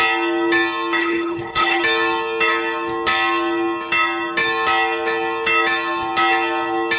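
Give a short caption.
Two old bronze church bells, cast in 1701 and 1714, swinging and ringing together in a continuous peal heard close up in the belfry: a lower and a higher bell struck over and over, their strokes overlapping and ringing on.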